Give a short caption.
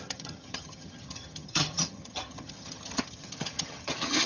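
Wood fire crackling in small steel camping stoves, sparse sharp pops and snaps throughout.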